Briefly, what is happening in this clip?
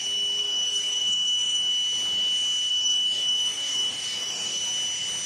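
Fouga Magister jet trainer's twin Turbomeca Marboré turbojets whining steadily as it taxis. There is a high, steady whistle over a rushing hiss.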